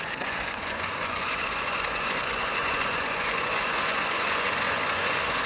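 Titanium firework fountain burning: a steady, hissing rush of spraying sparks that slowly grows louder.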